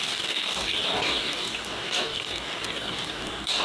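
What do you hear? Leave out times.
Potato fries dropped into hot oil in a kazan.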